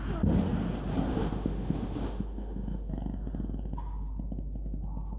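Thermite of iron oxide and aluminium burning in a clay pot: a loud rushing hiss of the flare and spray of sparks, with one sharp bang about half a second in. The hiss stops about two and a half seconds in, leaving only faint scattered crackles as the molten iron glows.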